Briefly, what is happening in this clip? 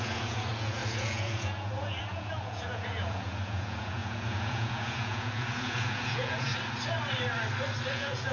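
A field of six-cylinder stock cars racing around a short oval, their engines making a steady, dense drone as they circle, mixed with a PA announcer's voice.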